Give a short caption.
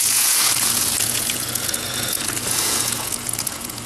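Plastic stretch wrap and thin protective film crinkling and crackling as they are handled and pulled on a bumper cover.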